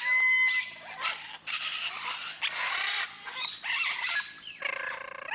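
Parrots screeching and squawking in a rapid run of harsh calls, with a held whistled note near the start and a few rising and falling whistles; the calls stop shortly before the end.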